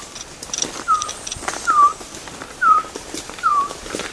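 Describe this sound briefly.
A person imitating the call of a resplendent quetzal.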